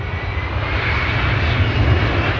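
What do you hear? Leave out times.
Jet airliners landing, in clips cut together.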